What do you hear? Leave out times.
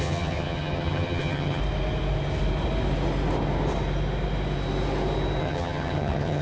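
Alstom Metropolis C830 metro train heard from inside the car as it pulls away and accelerates: a motor whine rising slowly in pitch over the steady rumble of the wheels on the rails.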